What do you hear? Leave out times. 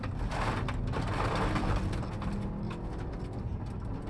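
Subaru Impreza rally car's turbocharged flat-four engine heard from inside the cabin at speed on a gravel stage, its pitch rising and falling as the driver works through the gears. Stones and gravel rattle and crack against the underside throughout.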